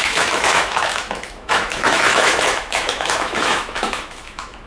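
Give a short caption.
Crinkly plastic snack bag rustling loudly as it is pulled open.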